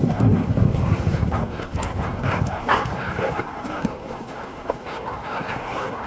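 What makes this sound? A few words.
dog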